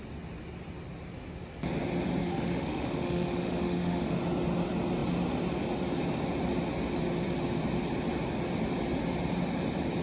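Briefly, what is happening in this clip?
Steady low hum and rumble of the ferry Sunflower Kirishima's engines and machinery, heard from the open deck while the ship berths.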